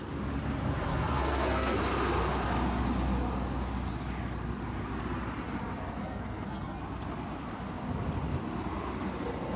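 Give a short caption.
Road traffic.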